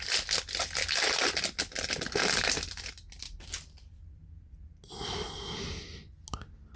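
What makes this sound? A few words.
card wrapper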